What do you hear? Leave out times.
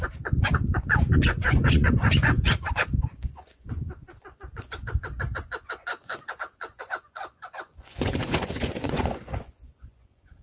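Chukar partridges calling.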